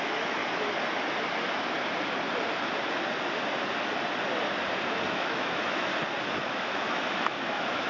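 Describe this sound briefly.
Victoria Falls: the steady rush of a large waterfall and its river rapids.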